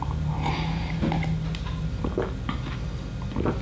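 A person gulping a thick protein shake from a plastic blender cup: faint swallowing with scattered small mouth and cup clicks.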